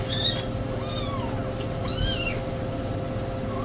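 Very young kitten mewing faintly: a few short, high, thin mews, the clearest a little over one and a half seconds in.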